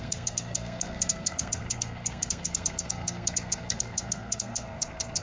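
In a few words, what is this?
ticking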